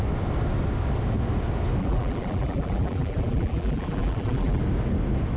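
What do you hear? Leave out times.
Steady wind rush over the microphone from a scooter being ridden at road speed, with the scooter's engine running underneath as a faint, slowly shifting hum.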